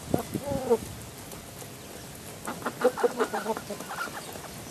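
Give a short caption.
Kalimero broiler chickens clucking in short, scattered calls.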